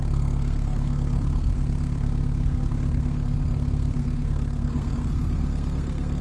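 A widebeam canal boat's diesel engine idling steadily.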